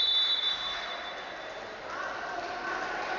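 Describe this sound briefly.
Voices and chatter echoing in a large sports hall.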